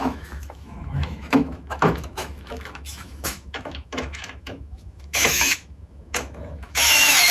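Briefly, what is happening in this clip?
Cordless drill-driver driving screws into a mini-split indoor unit's housing.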